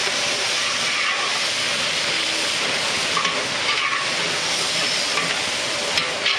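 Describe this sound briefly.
A large pot of rice boiling in spiced water, stirred with a metal ladle: a steady hiss of boiling with irregular scrapes and knocks of the ladle against the pot.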